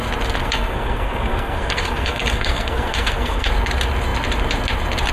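Screwdriver turning the clamp screws of a metal MC cable connector to loosen them: light, irregular metal clicks and ticks, with a short lull near the middle, over a steady low hum.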